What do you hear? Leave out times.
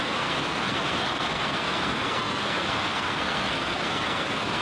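Steady rushing of water: an even, unbroken hiss with no distinct splashes or strokes.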